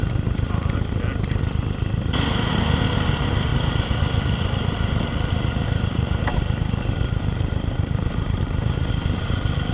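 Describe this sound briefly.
Single-cylinder four-stroke dual-sport motorcycle engine running steadily while riding a dirt trail.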